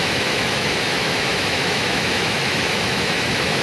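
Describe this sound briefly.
Water spilling over the crests of a concrete barrage weir and falling into the channel below: a steady, even rush of falling and splashing water.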